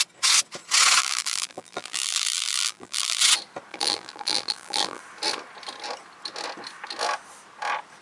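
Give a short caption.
Rust being scrubbed by hand off an old iron hatchet head.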